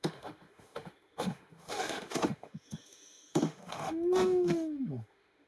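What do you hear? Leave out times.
A cardboard shipping box being handled and opened.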